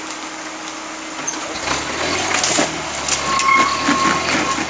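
Pickup truck engine crawling over rocks, quiet at first, then rising in revs about two seconds in, with sharp knocks and scrapes from the tires and chassis on rock. A brief high-pitched whine sounds in the middle of the louder stretch.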